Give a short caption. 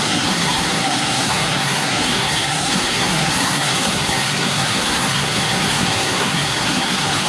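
Band sawmill running steadily, its blade sawing lengthwise through a log of weru (Albizia procera) wood.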